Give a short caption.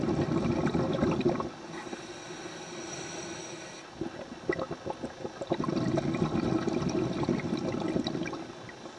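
A scuba diver breathing through a regulator underwater.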